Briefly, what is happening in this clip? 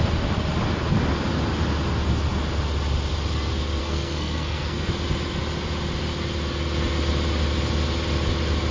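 Engine of a long wooden motorboat running steadily at speed, its pitch wavering only slightly.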